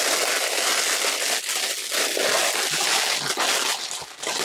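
Packaging crinkling and rustling as it is handled and unwrapped, with a sharper, louder crackle near the end.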